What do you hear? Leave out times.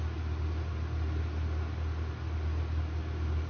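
A steady low mechanical hum that runs without change, with a faint higher whine over it.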